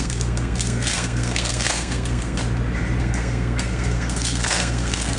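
Foil trading-card pack wrappers crinkling and tearing as hands work a pack open, in several sharp crackly bursts, over a steady low hum.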